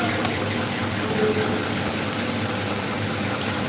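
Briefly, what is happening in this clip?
Several electric fans running at once: a steady rush of moving air, with the fan draught buffeting the microphone.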